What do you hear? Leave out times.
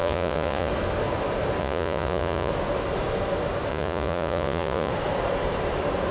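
A steady, loud mechanical drone with a humming tone.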